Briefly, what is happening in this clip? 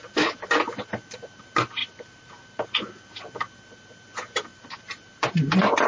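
Light plastic clicks and knocks from handling a Zebra GK420d printer's top cover while a flat ribbon cable is fitted into its connector.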